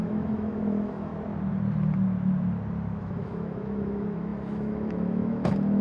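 Class 450 Desiro electric multiple unit running slowly through the junction: a steady low hum with a single sharp click near the end.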